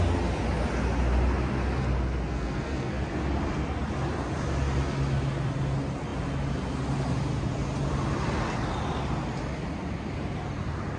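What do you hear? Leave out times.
Road traffic: a steady low rumble of vehicles.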